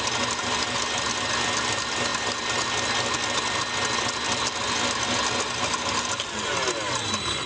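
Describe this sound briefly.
Electric stand mixer running at high speed, its wire whisk whipping protein fluff in a stainless steel bowl.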